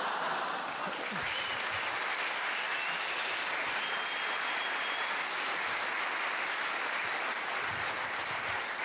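Theatre audience applauding steadily after a punchline, dying away near the end.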